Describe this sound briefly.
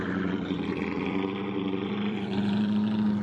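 V8 sports car exhaust running at low speed as the car pulls through a parking lot.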